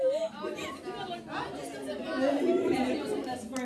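Chatter: girls' voices talking over one another, with no clear words.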